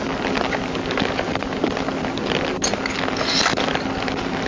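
Footsteps on pavement and clothing rustle picked up by a worn wireless microphone as an officer walks, with scattered crackles and a faint steady hum; a brief scrape about three and a half seconds in.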